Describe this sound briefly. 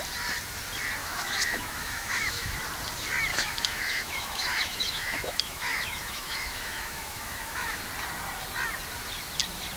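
Background birds calling and chirping, with many short high calls scattered throughout, over a steady outdoor hiss.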